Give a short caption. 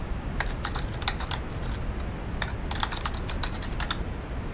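Computer keyboard being typed on: short runs of quick keystrokes with pauses between them.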